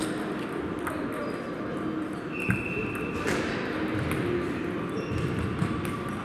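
Table tennis balls clicking on tables and bats, scattered irregular ticks from several tables at once over a steady hall background, with a brief high squeak about two and a half seconds in.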